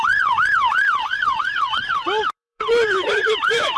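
Police siren on a fast yelp, its pitch sweeping up and down about three times a second. The sound drops out for a moment about two and a half seconds in, then the yelp carries on.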